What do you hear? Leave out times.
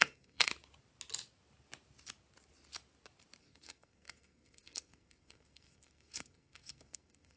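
Thin plastic pot and wrapping crackling and clicking as blue clay is pulled and peeled out of it.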